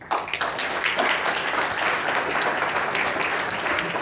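Audience applauding at the end of a talk, a dense patter of many hands clapping that starts just after the start and holds steady.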